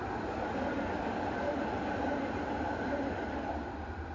Soundscapes > Urban
A Tram driving by at high speed in Hervanta/Hallila, Tampere. Some car traffic or wind may be heard in the background. The sound was recorded using a Samsung Galaxy A25 phone